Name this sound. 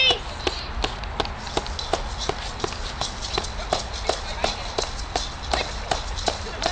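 drum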